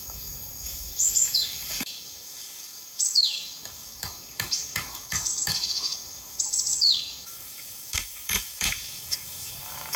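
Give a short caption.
Hammer driving nails into wooden sticks. It starts with a few single blows.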